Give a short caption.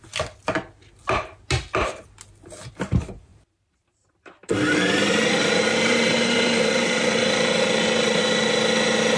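Electric meat grinder running steadily with its sausage-stuffing tube, pushing seasoned pork into a casing. A few sharp clicks and knocks come first.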